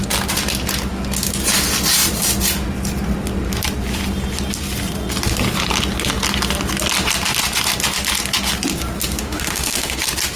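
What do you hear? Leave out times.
Baking-powder sachets crinkling and tearing in the hands as they are opened and shaken out over a bowl of batter, in irregular crackly rustles.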